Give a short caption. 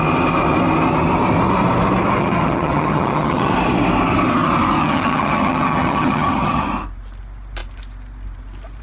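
Propane roofing torch burning steadily at full flame, a loud, even rushing noise.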